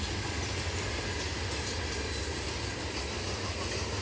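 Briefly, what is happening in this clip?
Freight cars of a Florida East Coast Railway train rolling past: a steady, continuous rumble of steel wheels on the rails.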